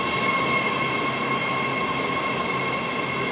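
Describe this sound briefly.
Breda A650 subway train pulling into an underground station and rolling past along the platform: a continuous rumble of the cars on the rails, with a steady high-pitched whine held at one pitch over it.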